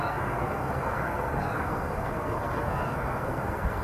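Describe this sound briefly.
Outdoor ambience of a steady rushing background noise with birds calling.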